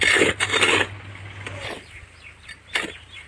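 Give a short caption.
Long-handled hoe striking and scraping into dry, loose tilled soil while a drainage channel is drawn between beds: a run of irregular chopping strokes.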